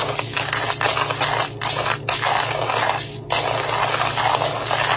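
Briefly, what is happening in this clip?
Stainless steel hand-cranked coffee grinder grinding coffee beans: a continuous crunching grind as the crank turns.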